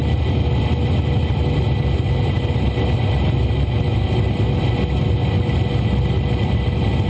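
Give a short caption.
Sand rail's engine running loud at steady, high revs under load, heard from inside the open cab.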